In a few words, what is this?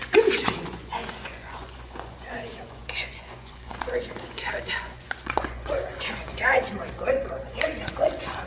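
dog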